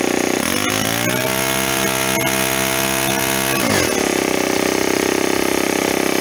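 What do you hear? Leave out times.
Black Max 30cc four-stroke string trimmer engine running freshly started on the run setting, its throttle opened and let go several times.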